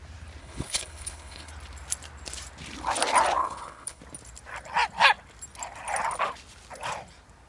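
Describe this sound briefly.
Shiba Inus vocalizing during rough play in a series of short barks and yips, about half a dozen separate bursts.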